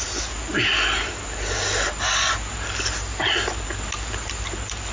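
A man eating cooked squid with his hands: mouth noises of chewing, with three short, noisy breaths in the first few seconds, then a few sharp smacking clicks near the end.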